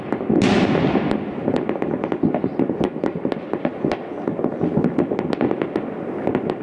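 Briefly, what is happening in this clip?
Fireworks display: a continuous stream of crackling and popping from aerial shell bursts.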